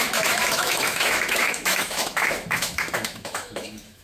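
A small group of children applauding by hand, a short round of irregular clapping that thins out and fades near the end.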